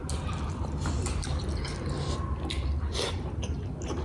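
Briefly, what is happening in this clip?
Two people eating steamed momo dumplings, with irregular wet chewing, mouth smacks and clicks over a steady low hum.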